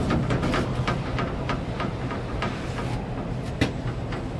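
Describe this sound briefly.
1975 KONE inclined traction elevator running: a steady mechanical hum with many irregular clicks and ticks.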